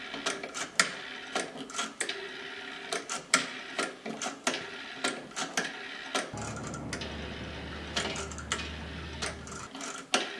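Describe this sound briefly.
Rotary dial of a black wall telephone being turned and let go digit after digit: a long run of quick mechanical clicks as the dial spins back.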